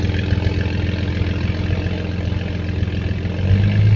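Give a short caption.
A 2009 Dodge Charger's 3.5 L V6 idling through a Pypes Violator cat-back exhaust, a steady deep note.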